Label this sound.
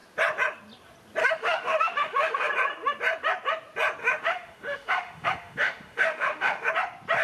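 dog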